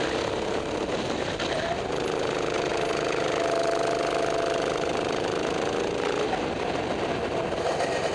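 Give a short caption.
Go-kart engine heard from the driver's seat on track, its pitch rising again and again as the kart accelerates and dropping as the driver lifts for corners, over a steady hiss.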